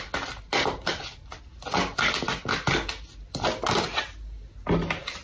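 Tarot cards being shuffled and handled on a table: a string of short, irregular card clicks and slaps, a few each second.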